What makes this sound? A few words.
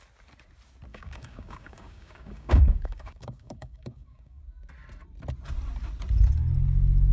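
car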